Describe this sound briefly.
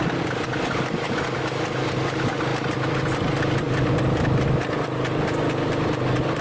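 A racing horse's hooves clip-clopping in a steady rhythm over the steady running of motor vehicle engines. A brief rushing swell of noise rises and fades late on.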